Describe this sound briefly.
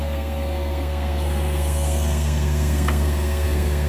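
Yanmar ViO50 mini excavator's diesel engine running steadily under load while it digs, the pitch of its hydraulics shifting as the arm and bucket move.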